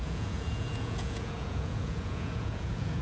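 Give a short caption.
Steady low rumble of vehicle engines and road traffic on a city street.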